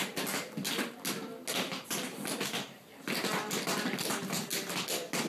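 Shoes tapping and clicking on a wooden dance floor in quick, irregular dance footwork, several clicks a second, with a brief pause about two and a half seconds in.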